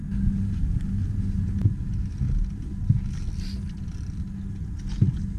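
Suzuki outboard motor running at a low, steady speed: an even low hum. A few short knocks stand out over it.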